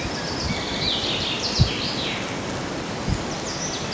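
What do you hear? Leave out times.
Wild birds singing.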